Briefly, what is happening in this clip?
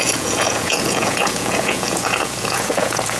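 A mouthful of natto and rice being chewed: a steady run of small, sticky, wet mouth clicks.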